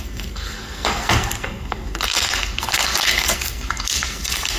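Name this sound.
plastic bag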